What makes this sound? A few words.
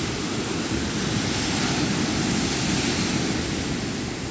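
ocean surf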